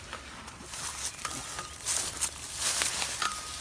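Tomato plants' leaves rustling and brushing as twine is pulled through them, with footsteps on straw mulch.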